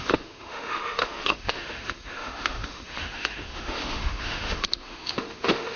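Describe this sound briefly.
Mountain bike climbing a rough dirt trail, its frame and parts rattling and knocking over the bumps throughout. A steady high drone of insects runs underneath.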